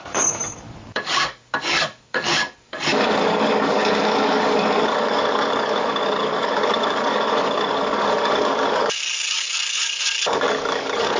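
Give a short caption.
Power tools working a 5/8-inch cold-rolled steel bar. A band saw cuts it with a steady rasp.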